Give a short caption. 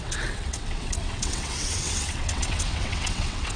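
Outdoor wind buffeting the camera microphone, a steady low rumble.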